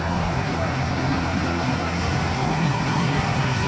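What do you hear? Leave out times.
IMT 542 tractor's diesel engine running steadily under load, driving a SIP Tornado 40 pull-type harvester as it works through standing maize.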